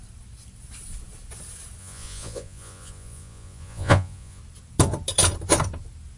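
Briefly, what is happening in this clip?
Slime supplies being handled and set down.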